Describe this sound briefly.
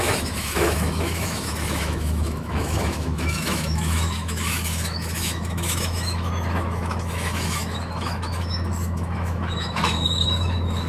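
Excavator at work: a steady diesel engine drone with metallic squeals and clanks.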